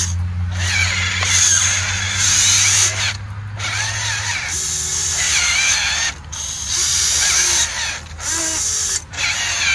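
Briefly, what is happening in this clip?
Small electric motors and gearboxes of radio-controlled construction models whining in short bursts that rise and fall in pitch as the machines dig, with scraping and clicking throughout.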